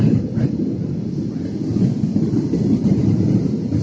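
Airliner cabin noise: a steady low rumble of jet engines and airflow, heard from inside the passenger cabin.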